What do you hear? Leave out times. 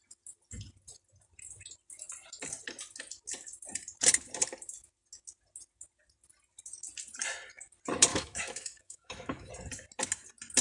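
Irregular metallic clicks, clinks and scrapes as locking pliers work a stiff retaining snap ring onto the steel armature shaft of a forklift starter motor, above the bendix drive.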